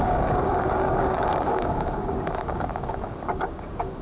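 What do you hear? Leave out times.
Electric mobility scooter's drive motor whining steadily over the crunch and crackle of tyres on gravel and slush.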